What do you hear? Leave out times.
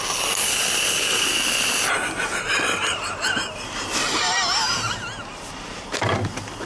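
Aerosol whipped-cream can spraying into a mouth.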